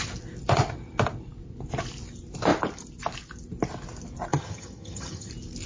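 A spoon stirring a wet chopped seafood salad in a plastic food container, knocking against the container in irregular clicks. The loudest click comes about two and a half seconds in, and the clicks thin out near the end.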